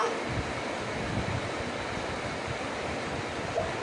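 Baby crying: a short wail ends just after the start, then a pause of about three and a half seconds with only a steady hiss, and a faint brief whimper near the end.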